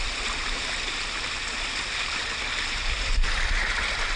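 Steady rush of water gushing from a water slide's feed pipe and running down the slide, with one low thump about three and a half seconds in.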